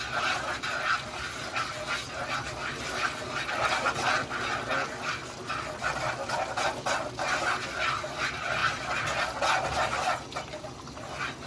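Garlic butter sauce with Cajun seasoning sizzling and bubbling in a large nonstick pan, a steady crackle of small pops, while wooden chopsticks stir it.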